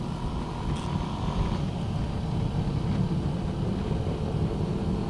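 Steady low wind and road rumble from a Yamaha NMAX 155 scooter cruising at an even speed, with its engine running steadily underneath.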